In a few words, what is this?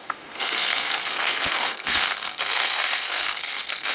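plastic bag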